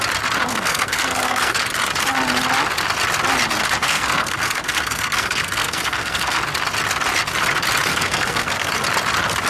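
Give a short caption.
A film reel rolling over rough, stony dirt ground, a continuous dense rattle and scrape.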